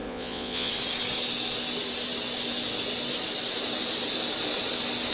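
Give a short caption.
Airbrush hissing as it sprays colour coats onto a guitar body.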